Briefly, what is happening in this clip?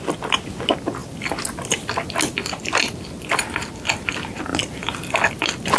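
A person biting and chewing a flaky cronut (croissant-doughnut) close to the microphone: many small crisp crunches and crackles of the layered pastry, coming irregularly throughout.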